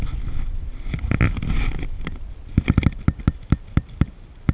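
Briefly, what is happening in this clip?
Low rumbling handling noise while a trot line is hauled in hand over hand along the side of a jon boat.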